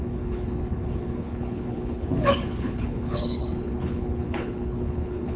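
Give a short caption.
Steady low hum of an unattended classroom.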